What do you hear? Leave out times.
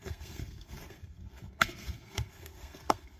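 A Fiskars X27 splitting axe chopping into a 20-inch red oak round.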